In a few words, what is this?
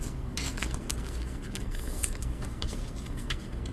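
packaging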